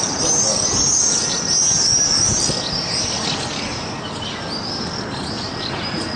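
Many small birds chirping at once, a dense chatter of short high chirps that eases off somewhat in the middle.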